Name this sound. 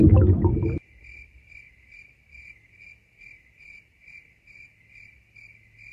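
cricket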